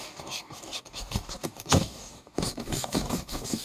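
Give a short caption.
Cardboard box and styrofoam packing being handled: irregular rustling and scraping with sharp knocks as the foam-packed blower is taken out of the box.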